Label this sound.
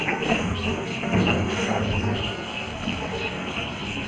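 whiteboard eraser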